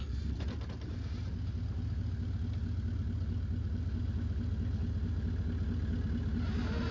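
Toyota LandCruiser 79 Series 4.5-litre V8 turbo-diesel running steadily, a low drone that grows slowly louder toward the end.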